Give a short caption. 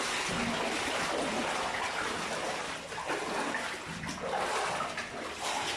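Water splashing and sloshing in irregular pulses, as of someone wading through water in waders.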